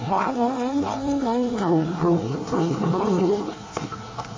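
A cat's long, drawn-out yowl lasting about three seconds, wavering in pitch and dropping lower partway through.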